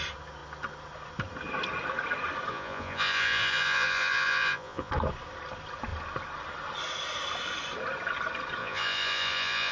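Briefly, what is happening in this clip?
Scuba diver breathing through a regulator underwater.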